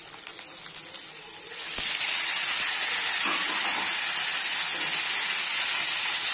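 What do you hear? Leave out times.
Onions sizzling in hot oil in a non-stick frying pan.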